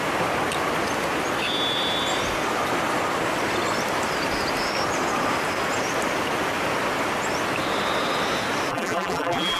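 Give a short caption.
Steady outdoor background hiss.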